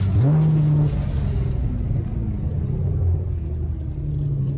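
Nissan GT-R's engine heard from inside the cabin as the car accelerates. The engine note jumps up sharply about half a second in and holds, then drops back and runs lower before climbing again near the end.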